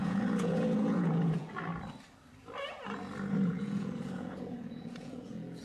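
Rhinoceros bellowing loudly during a clash between a bull and a cow with her calf: one call of about two seconds, then after a short pause a second drawn-out call that fades away.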